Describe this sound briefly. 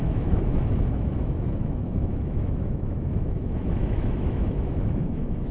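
Airflow buffeting an action camera's microphone during a tandem paraglider flight.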